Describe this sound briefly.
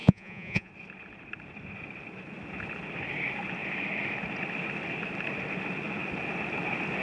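Flowing mountain-stream water heard through a camera held underwater.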